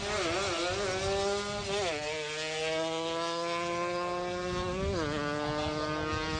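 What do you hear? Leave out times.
Yamaha RX two-stroke single-cylinder drag bike accelerating flat out on a quarter-mile run.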